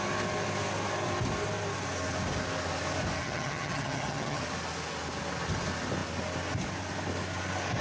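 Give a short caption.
Speedboat engine running at speed, heard from inside the canvas-covered cabin, with the hull slamming again and again on rough waves and wind on the microphone.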